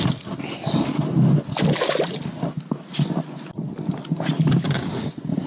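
Hooked bass thrashing and splashing at the surface beside the boat as it is landed by hand, a run of irregular splashes with the loudest right at the start.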